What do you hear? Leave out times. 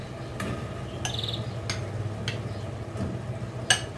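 A spoon clicking against a steel pot as barley grits are stirred in with sautéing onion.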